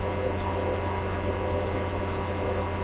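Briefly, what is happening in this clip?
Steady low electrical hum with a few faint steady higher tones over it, unchanging throughout; nothing else stands out.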